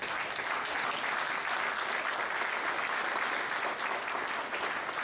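A large crowd applauding. The clapping swells up suddenly at the start from a few scattered claps and then holds steady.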